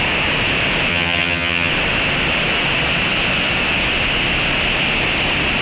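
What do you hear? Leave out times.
Crnodolski waterfall plunging down a rock face, with its white water rushing over boulders below: a loud, steady rush of falling water.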